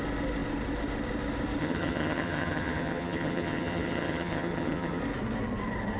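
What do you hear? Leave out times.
Whine from the electric motor and drivetrain of an autonomous Donkey Car RC car, heard on board.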